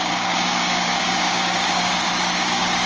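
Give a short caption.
Nutri Ninja Duo blender motor running steadily at high speed, blending a thick fruit smoothie on its timed smoothie program.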